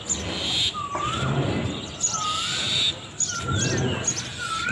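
A bird repeating a short whistled call that dips and then rises, about once a second, with fainter high chirps of other birds behind it.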